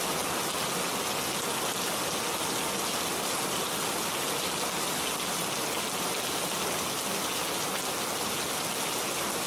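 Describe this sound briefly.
Steady rainfall, an even hiss of many drops with no thunder or single loud events.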